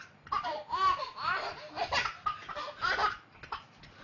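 A toddler laughing hard, in several bursts of high-pitched belly laughter that die down about three and a half seconds in.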